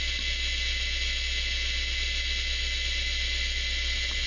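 Quantum ProDrive LPS 105S hard drive, cover off, with its spindle motor whirring and whining steadily at full speed and its heads now idle. A single sharp click near the end marks the drive being switched off, just before it starts to spin down.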